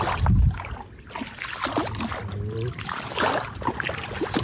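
Shallow muddy water splashing and sloshing irregularly as people wade through it, with a dull thump about half a second in.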